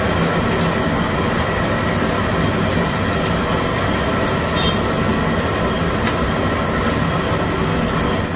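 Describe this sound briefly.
Mysore bonda balls deep-frying in a large iron kadai of hot oil: a steady sizzle over a constant low rumble.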